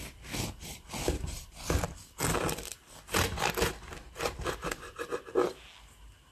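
A knife sawing back and forth through a baked poppy seed yeast cake on a wooden board, the blade rasping through the crust in quick repeated strokes. The strokes stop about five and a half seconds in.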